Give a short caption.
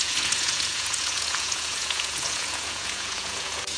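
Par-boiled potato sticks deep-frying in hot oil: a steady, crackling sizzle of bubbling oil with scattered small pops.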